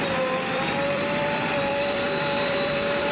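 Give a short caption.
Diesel engine of a JCB 3DX backhoe loader running under load as it drives and works its loader bucket.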